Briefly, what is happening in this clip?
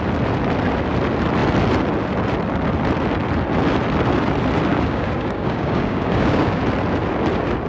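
Wind rushing and buffeting over the microphone of a scooter ridden at speed, a loud steady rumbling rush, with the scooter's running engine and tyre noise underneath.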